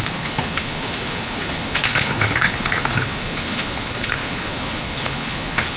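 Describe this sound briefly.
A kitten batting at a plastic circular ball-track cat toy: faint scattered clicks and rattles of the ball and paws on the plastic, coming in a few short flurries.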